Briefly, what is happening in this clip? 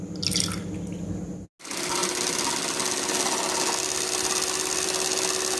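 Electric hand mixer running at a steady speed, its beaters whisking an egg with vanilla until fluffy: a steady motor hum under a whirring hiss.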